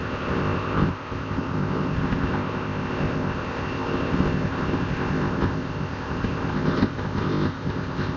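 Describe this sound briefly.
Wind buffeting the microphone in uneven gusts, over the steady distant noise of a taxiing Boeing 737-500's CFM56 jet engines.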